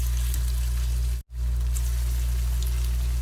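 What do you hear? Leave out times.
Chicken thighs frying in a pan of hot oil.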